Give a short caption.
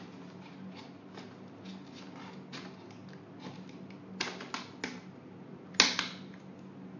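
A thin plastic shampoo bottle handled while sticks are pushed through holes in its sides: irregular clicks, scrapes and crinkles of plastic, with a few sharper knocks.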